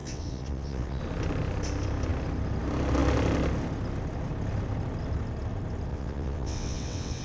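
Steady road and engine noise inside a moving vehicle's cab at highway speed, swelling louder for about a second around two and a half seconds in, with a brighter hiss coming in near the end.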